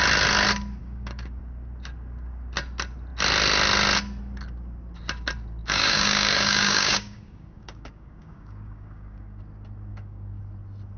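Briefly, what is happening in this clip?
Cordless impact wrench hammering the wheel's lug nuts tight.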